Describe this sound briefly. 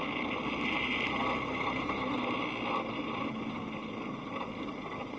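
Dune buggy engine running steadily while the buggy drives along sand, heard from a camera mounted on the buggy's front frame, with a dense clattering rattle over the engine and a few sharper knocks.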